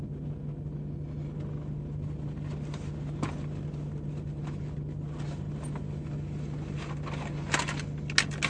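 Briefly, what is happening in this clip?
Inside a stopped car.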